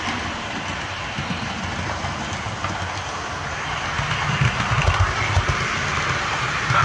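Hornby OO gauge Midland Pullman HST model running on a layout, its sound decoder playing diesel power-car engine sound over the rumble of the wheels on the track. The rumble grows louder about four to six seconds in as the train passes close.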